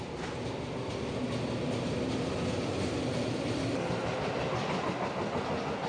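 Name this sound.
train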